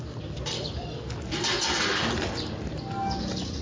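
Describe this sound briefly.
Birds in the background.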